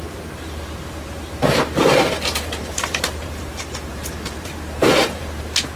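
Compost rustling and pattering as fingers crumble it into a small plastic plant pot to cover a seed, in two short bursts with a few light clicks between. A low steady hum runs underneath.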